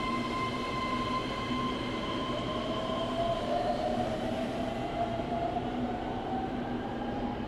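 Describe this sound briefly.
Keihan electric train pulling out of an underground station.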